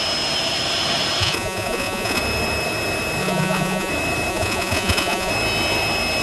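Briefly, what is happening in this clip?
A CA-6090 CNC router running: a steady high-pitched whine over a hiss.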